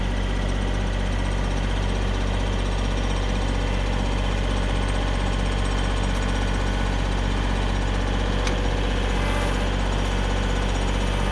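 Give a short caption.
Kubota L-series compact tractor's diesel engine idling steadily.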